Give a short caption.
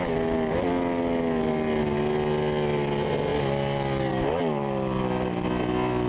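Ducati 995 superbike's V-twin engine at full race pace: revs climb and snap back through quick upshifts, fall away under braking into a slow bend and run low.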